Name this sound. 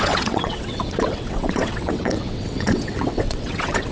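water splashing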